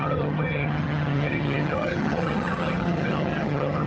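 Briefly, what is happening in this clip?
A steady, low engine drone with a man's voice talking over it; the words cannot be made out.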